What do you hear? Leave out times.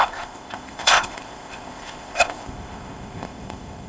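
Light rubbing and scattered small clinks as a steel letter is wiped down with an acetone-dampened cloth on a steel welding table.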